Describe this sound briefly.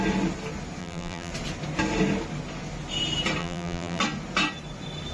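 Long-handled metal ladle stirring and scraping inside an aluminium cooking pot, with several sharp clinks and knocks against the pot's rim and sides. There is a steady rushing hum underneath from the gas burner flame.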